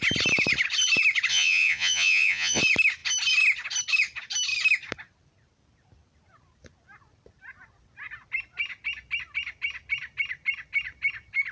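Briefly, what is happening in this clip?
Grey francolin calling.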